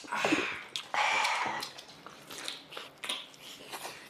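Two loud slurps of soup drunk from a bowl in the first two seconds, then chewing with small wet mouth clicks.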